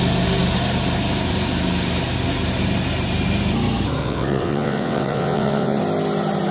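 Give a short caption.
McCulloch Mowcart 66 riding mower's engine running steadily as it is driven on a test lap with its newly fitted transaxle.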